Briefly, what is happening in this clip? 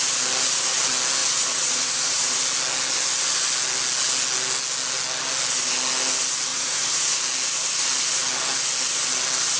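High-pressure water jet from a Hyundai HYW4000P 4000 psi petrol pressure washer hissing steadily as it blasts onto tarmac, with the washer's petrol engine running underneath as a steady hum.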